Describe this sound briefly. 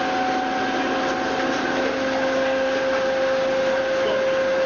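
Steady drone of fish-processing machinery on a factory ship's processing deck: a constant mechanical hum of several held tones over a noisy rush, with a few knocks.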